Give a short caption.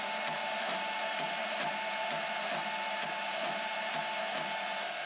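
DeWalt DCS374 20V brushless deep-cut portable bandsaw running steadily, its variable-speed trigger held on by a clamp, as a workpiece is fed into the blade.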